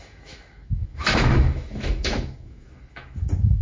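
Household doors being handled: a heavy thud and knocks about a second in, then another knock and rattle near the end as a closet door is opened.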